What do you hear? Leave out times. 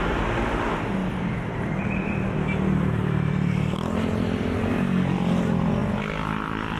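City street traffic heard from a moving e-bike: motorcycles and motor tricycles running and passing close by over constant road noise.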